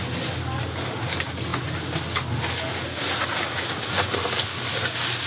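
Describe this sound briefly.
Hands rummaging in a cardboard box of plastic-wrapped toiletries: continuous crinkling and rustling of plastic and cardboard with small clicks and knocks, over a steady low hum.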